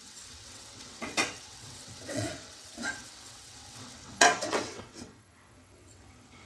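Curry sizzling gently in a steel pot, with a few light clinks, then a steel plate set down on the pot as a lid with a ringing metallic clank about four and a half seconds in; the sizzle is quieter once the pot is covered.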